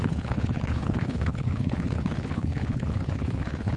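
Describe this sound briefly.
Heavy rain falling steadily, with a few dull knocks scattered through it.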